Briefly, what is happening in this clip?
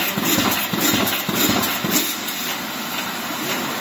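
Automatic wire mesh welding machine running, its welding heads and pneumatic cylinders firing in a rapid, rhythmic clatter as cross wires are resistance-welded into mesh panel.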